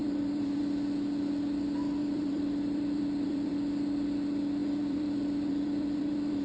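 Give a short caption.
Exhaust fan running in a makeshift paint booth, a steady hum at one strong pitch that stays unchanged, a little loud.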